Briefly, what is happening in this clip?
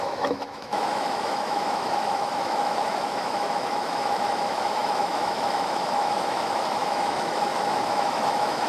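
Suzuki DR650 single-cylinder motorcycle engine running at steady road speed, mixed with wind and road noise.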